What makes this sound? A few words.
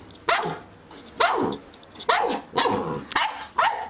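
dog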